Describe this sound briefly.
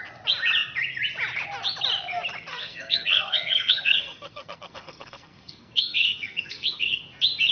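Caged laughingthrushes, a hen among cock birds, calling and singing in loud bursts of whistled phrases with short pauses between.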